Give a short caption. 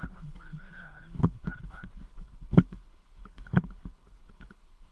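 Irregular knocks and a low rumbling of handling noise from a camera carried along a rocky dirt trail, with faint voice-like sounds now and then.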